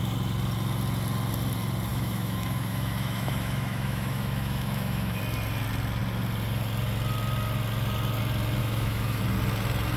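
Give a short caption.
Engine of a remote-controlled Spyder slope mulcher running steadily at working speed as the machine mulches tall grass on an embankment.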